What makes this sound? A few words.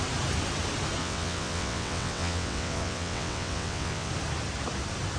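waterfall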